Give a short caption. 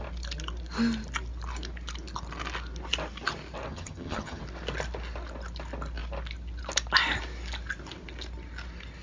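A person biting and chewing pickles, with crunching and wet mouth noises coming in irregular clusters.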